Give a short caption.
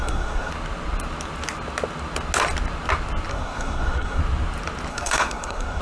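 Small hard-plastic clicks and taps as action-figure accessories are handled.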